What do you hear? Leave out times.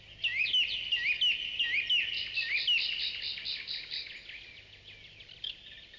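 Recorded birdsong.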